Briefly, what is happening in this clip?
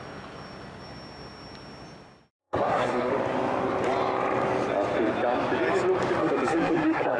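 Piston engines of vintage biplanes running steadily at taxi idle, a low even drone.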